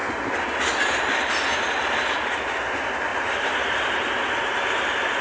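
Steady rushing rumble of a vehicle driving along a road, heard from inside it: tyre and wind noise.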